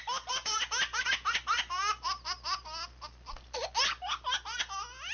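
High-pitched laughter from one voice in quick, repeated bursts, ending in a rising squeal.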